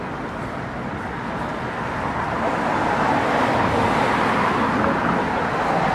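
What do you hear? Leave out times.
Road traffic noise: a vehicle passing.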